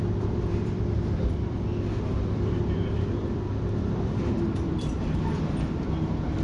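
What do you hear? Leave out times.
KiHa 52 diesel railcar's engine running under load as the train pulls away, heard from inside the passenger cabin.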